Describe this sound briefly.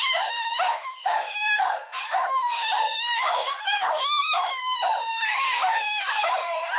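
Italian greyhound crying and howling for attention.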